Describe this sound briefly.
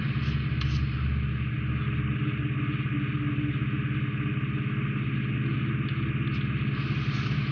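Steady low hum of a small electric motor running without change.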